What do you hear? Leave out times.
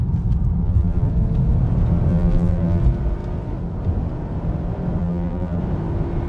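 Honda Accord 2.0T's turbocharged 2.0-litre four-cylinder engine accelerating hard under boost, heard from inside the cabin, its note rising as the revs climb.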